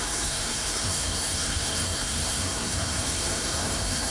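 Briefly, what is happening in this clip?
General Electric F110-GE-100 turbofan jet engine running on a test stand, a loud steady hiss with whining tones sweeping upward.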